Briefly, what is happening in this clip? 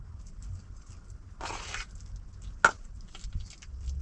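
A metal spoon clicking and scraping against a metal bowl at irregular intervals as soft food is stirred and mashed.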